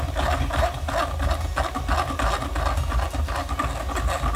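A metal spoon scrapes and rubs thick blended chile sauce through a wire mesh strainer in repeated strokes, over a steady low rumble.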